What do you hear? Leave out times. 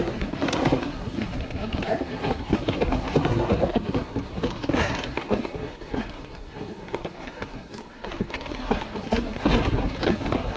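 Electric mountain bike rattling down a rough trail: a continuous clatter of tyres over stones and roots, with chain and frame knocking.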